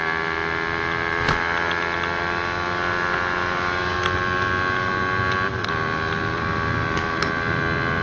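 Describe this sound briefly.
Honda CB150R's single-cylinder engine at full throttle through an aftermarket WRX R2 exhaust.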